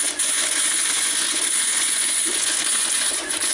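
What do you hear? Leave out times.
Electric arc welding on steel angle iron: the arc crackles and sputters steadily as a bead is laid.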